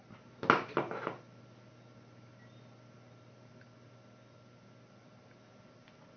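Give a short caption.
Scattered knocks and clatter of hard plastic and metal tools being handled and set down on a silicone work mat.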